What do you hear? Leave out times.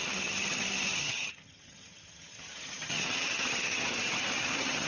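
Cole carbon rear hub's freehub ratchet buzzing loudly as the mountain bike's rear wheel freewheels, its pitch slowly falling as the wheel slows.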